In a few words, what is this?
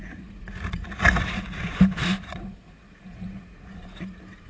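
parachute rigging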